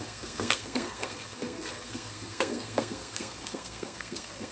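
Food frying in a pan and being stirred, the utensil clicking against the pan several times.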